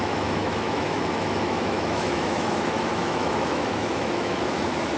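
Hydraulic test rig's pump running with a steady, even mechanical noise while it drives a lifeboat hydraulic ram.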